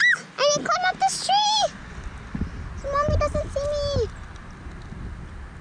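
A child's wordless, high-pitched vocal sounds, short squeals and hummed rising-and-falling notes, in two bursts, the second ending in one longer held note that falls away.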